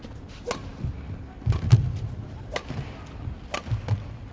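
Badminton rally: rackets striking the shuttlecock about once a second, each hit a sharp crack, with low thuds of the players' footwork on the court.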